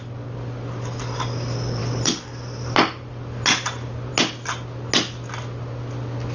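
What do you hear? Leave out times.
Claw hammer striking the broken Revlon hairdryer's plastic housing and parts against a concrete sidewalk.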